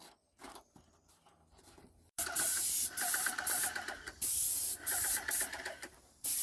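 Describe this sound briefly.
Airless paint sprayer spraying in bursts.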